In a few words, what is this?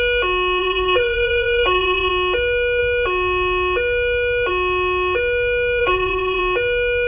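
ambulance siren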